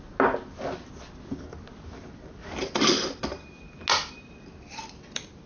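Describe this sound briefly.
Kitchen prep sounds: a kitchen knife chopping garlic cloves on a wooden board in a quick, regular run of strokes, amid scattered taps, clicks and clatter of ingredients being handled and dropped into a small steel saucepan.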